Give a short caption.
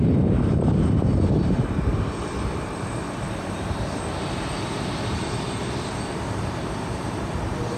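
Jet airliner's engines running as it taxis in, a steady rushing rumble with a faint high whine.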